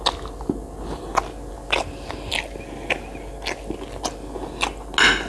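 A person chewing a mouthful of yellow rice and chicken close to the microphone, heard as a run of short wet mouth clicks and smacks. A louder, sharper click comes near the end.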